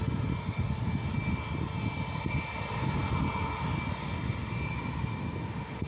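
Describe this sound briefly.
Jet airliner engines running on the ground: a steady whine at several fixed pitches over a fluctuating low rumble.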